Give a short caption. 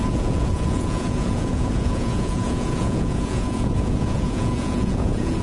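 Passenger train running across a steel truss bridge, heard from aboard: a steady rumble of the wheels on the rails.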